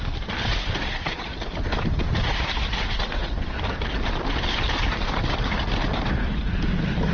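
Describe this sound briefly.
Wind buffeting the microphone while a mountain bike descends fast over a rocky gravel trail, its tyres crunching and the bike rattling over stones.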